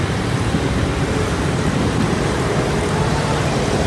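Steady road and engine noise of a moving vehicle, heard from inside the cabin.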